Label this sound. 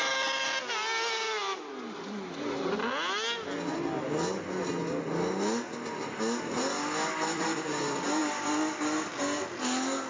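race car engine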